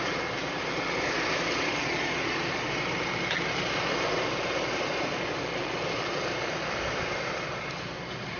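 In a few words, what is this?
tractor engine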